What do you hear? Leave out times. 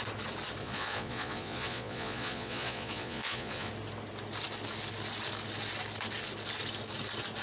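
Clear plastic packaging bags crinkling and rustling as microphone-kit parts are unwrapped by hand.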